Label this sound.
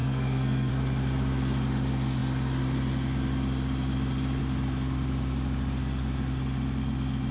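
tractor engine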